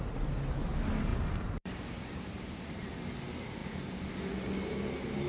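Road and engine noise inside the cabin of a moving car, cut off suddenly about one and a half seconds in. Then a small refrigerant vacuum pump runs steadily, evacuating the car's air-conditioning lines before the gas is charged, with a faint steady hum that grows clearer near the end.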